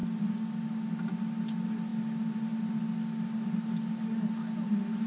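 Boat motor running steadily at trolling speed, a low hum with a faint steady whine above it.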